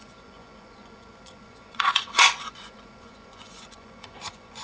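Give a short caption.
Handling noises of a small USB receiver.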